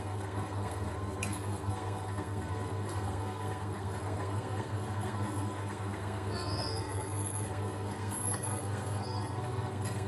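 A steady low hum with several fixed pitches. A metal spoon clinks once against a ceramic bowl about one and a half seconds in.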